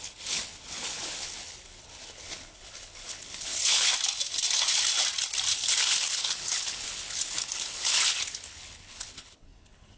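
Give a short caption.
Thin plastic bag crinkling as it is handled and opened.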